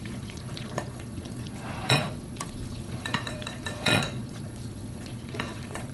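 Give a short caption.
Metal utensils clinking against a glass mixing bowl as a thick fruit salad is stirred and folded.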